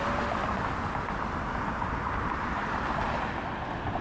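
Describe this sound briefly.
Outdoor city ambience with road traffic, growing louder several times as vehicles pass.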